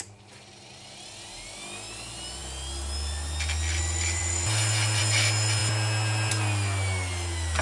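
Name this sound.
power tool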